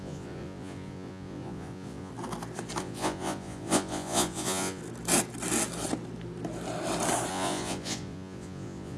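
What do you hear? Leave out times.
Knife blade cutting and scraping through packing tape on a cardboard box.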